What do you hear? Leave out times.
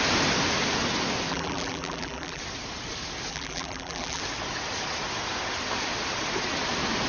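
Ocean waves washing in.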